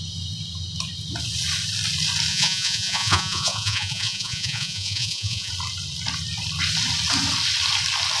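Chopped tomatoes going into hot oil and fried onions in an aluminium pot, sizzling. The sizzle swells about a second in as the tomatoes hit the oil, with a few light knocks of a wooden spatula.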